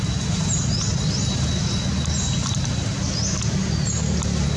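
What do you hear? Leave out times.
Small birds chirping: many short, high chirps scattered throughout, over a steady low rumble.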